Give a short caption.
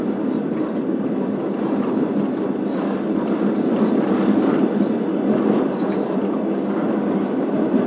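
Passenger train running along the track, heard from inside the carriage: a steady rumble of the wheels on the rails with a few sharp clicks.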